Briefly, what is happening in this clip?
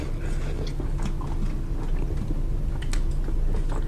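Close-miked chewing and biting of a hand-eaten meal of rice, pork and raw greens, with wet mouth sounds and occasional crunches. A steady low hum runs underneath.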